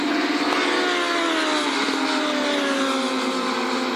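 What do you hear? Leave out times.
Several racing motorcycles running at high revs as they pass on the track, their overlapping engine notes slowly falling in pitch.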